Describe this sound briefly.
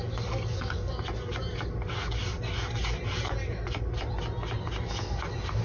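Paper edges being rubbed and dabbed with ink to distress them.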